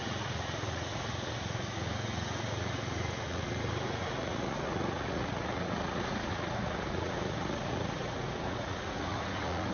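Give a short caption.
AgustaWestland AW139 helicopter's twin turboshaft engines and main rotor running on the ground: a steady turbine whine over the rotor's beat.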